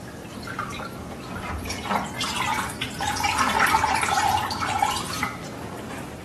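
Brine dripping and splashing back into the briner bucket as a whole brined turkey is lifted out of it, in many small drips that come thickest in the middle.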